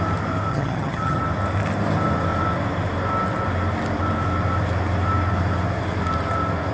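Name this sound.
wheel loader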